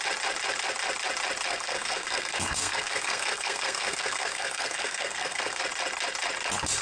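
Farm Boy hit-and-miss model engine running on its governor: a fast, steady mechanical clatter as it coasts on its flywheels, with a sharp firing bang twice, about four seconds apart. It fires when it slows to about 570 rpm and coasts without firing once it is up to about 650 rpm.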